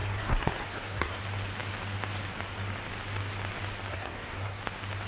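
Steady hiss with a low hum and a few faint clicks: the background noise of an old 1946 film soundtrack.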